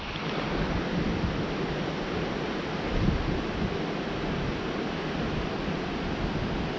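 Wind gusting across the microphone over the steady wash of ocean surf.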